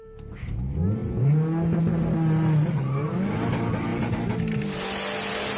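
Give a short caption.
Mitsubishi Galant VR-4's turbocharged four-cylinder, tuned on E85 with a Precision turbo, revving hard, its pitch climbing and dropping several times.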